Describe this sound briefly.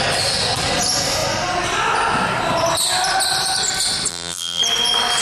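Basketball bouncing on a hardwood gym floor amid players' shouted voices, echoing in a large sports hall.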